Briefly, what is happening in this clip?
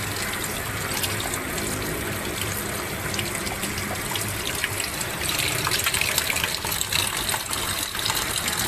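Kitchen tap running steadily into a plastic tub of raw chicken pieces in a stainless steel sink, the water splashing and trickling as the chicken is rinsed and rubbed by hand.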